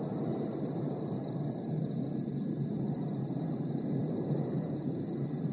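Jet airliner flying overhead, a steady low rumble that holds level without rising or falling.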